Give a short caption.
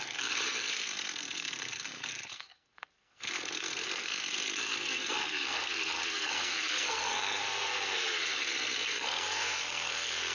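Gas-powered ice auger's small engine being pull-started cold on choke.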